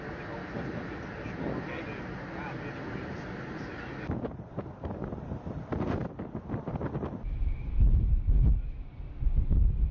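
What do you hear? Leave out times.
Outdoor shipboard ambience, with wind buffeting the microphone in gusts of low rumble under a steady background hum and indistinct voices.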